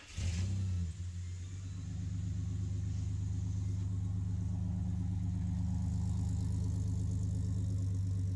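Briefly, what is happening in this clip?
Ford AU Falcon with extractors, no catalytic converter and a 2.5-inch single-muffler cat-back exhaust starting: a brief crank.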